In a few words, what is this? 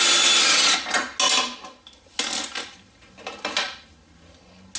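power driver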